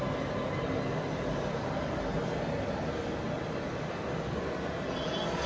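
Race-car engine soundtrack of an exhibition film played over loudspeakers: a steady low rumble, with higher tones swelling in and growing louder near the end.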